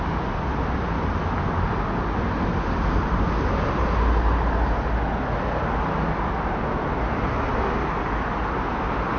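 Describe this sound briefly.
Road traffic: a steady wash of cars on the road over a low rumble.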